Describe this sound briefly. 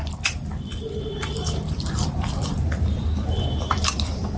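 Close-miked mouth sounds of a person eating plantain fufu and soup by hand: chewing, with many wet lip smacks and mouth clicks, and sucking on her fingers.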